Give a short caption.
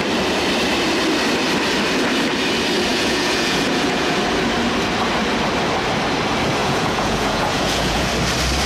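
Loco-hauled Corail passenger coaches rolling past at speed, a steady loud rumble of wheels on the rails with clickety-clack.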